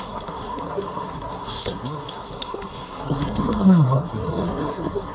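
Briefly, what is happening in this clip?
Scuba diver breathing through a regulator underwater.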